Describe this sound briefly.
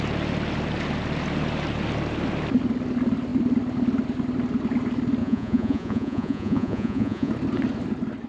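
Small dinghy outboard motor running steadily with wind and water noise.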